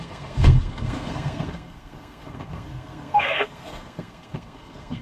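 Low background rumble with one sharp thump about half a second in, and a brief squawk of two-way radio chatter a little past halfway.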